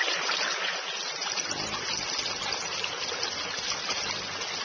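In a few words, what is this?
creek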